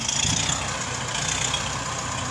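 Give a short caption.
Universal 650 tractor's four-cylinder diesel engine running while hitched to a load of felled logs.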